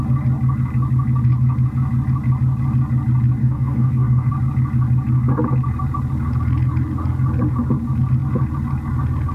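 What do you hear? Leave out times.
Six-cylinder race car's engine idling steadily, heard up close from a camera on its hood.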